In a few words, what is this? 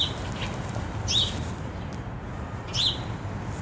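chirping animal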